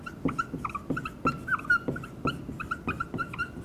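Dry-erase marker writing on a whiteboard: a quick run of short, high squeaks, each with a light tap as a stroke begins, as the word "Macromolecule" is written out.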